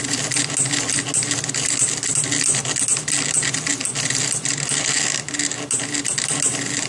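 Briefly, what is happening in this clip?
A homemade mini SCARA pen plotter's cheap 50-step-per-turn stepper motors drive its arm while it writes letters and numbers in marker, giving a constant rapid clicking and ticking over a steady low hum.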